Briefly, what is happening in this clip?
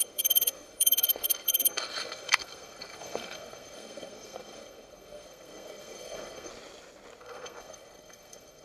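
Tall grass and leafy brush rustling and scraping against the body and gear of a person pushing through on foot.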